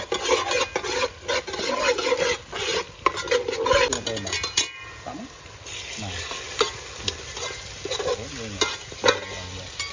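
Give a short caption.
A metal ladle stirring, scraping and knocking against an aluminium pot while chilies, garlic and dark soy sauce sizzle in hot oil.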